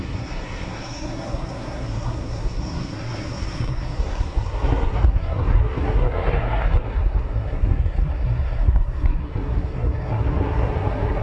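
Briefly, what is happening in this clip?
McDonnell Douglas MD-82's tail-mounted Pratt & Whitney JT8D turbofans running in reverse thrust, with the clamshell reversers deployed during the landing rollout. A loud, steady rush of jet noise, heavy in the low end.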